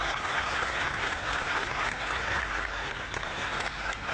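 Crowd applauding, a steady dense clapping.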